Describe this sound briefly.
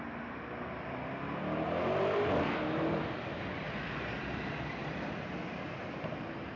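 Car engine accelerating hard.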